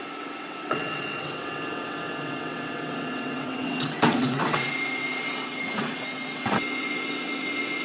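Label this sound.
3D printer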